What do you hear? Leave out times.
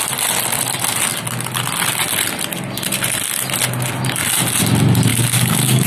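Clear plastic packaging bag crinkling and rustling as it is handled, a mudguard kit with nylon cable ties inside.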